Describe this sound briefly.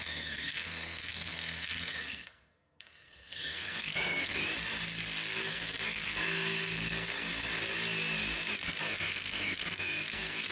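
Cordless drill boring out stripped screw holes in a wooden door jamb to enlarge them for wall anchors.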